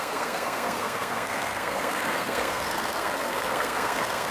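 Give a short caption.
Fast-flowing river water rushing over rocks in a rapid: a steady, even rush of splashing water.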